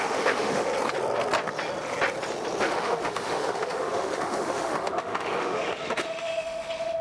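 Skateboard wheels rolling on concrete, broken by several sharp clacks of the board against the ground as tricks are popped and landed.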